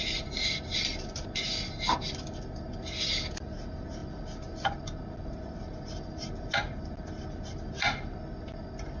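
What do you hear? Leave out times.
Kitchen knife cutting through Korean radish onto a wooden cutting board: a few sharp chops well apart.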